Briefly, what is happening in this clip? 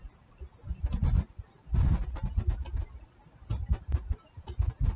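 Irregular clicks of a computer mouse, about a dozen over the stretch, some with a dull low knock beneath them, as shapes are selected and dragged in a 3D design program.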